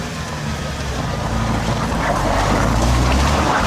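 UAZ Patriot SUV driving through icy, snowy ruts and passing close by: engine running with tyre noise on the packed snow, growing louder as it nears, loudest about three seconds in.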